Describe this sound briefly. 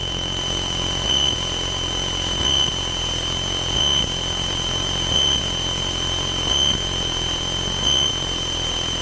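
Cessna 162 Skycatcher's Continental O-200 four-cylinder engine and propeller droning steadily in flight, heard inside the cabin.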